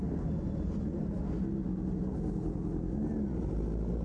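Motorcycle engine running at a steady pace with a loud, steady low rumble.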